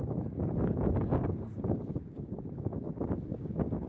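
Wind buffeting the microphone on a sailboat's deck: a loud, uneven rumble that swells and dips with the gusts.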